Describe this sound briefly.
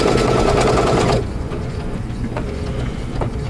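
Computerized embroidery machine (Brother Luminaire 2 Innov-is XP2) stitching out a tack-down placement line.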